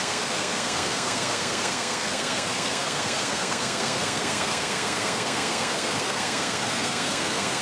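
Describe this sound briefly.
Loud, steady rush of stream water pouring and splashing over boulders in small cascades.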